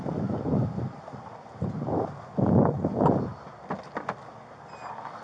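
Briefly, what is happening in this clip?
Footsteps and clothing rubbing against a body-worn camera as the wearer walks.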